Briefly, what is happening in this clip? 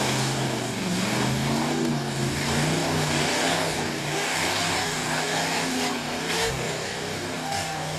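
Mud-bogging truck engines revving hard under load, pitch rising and falling as the tires churn through deep mud.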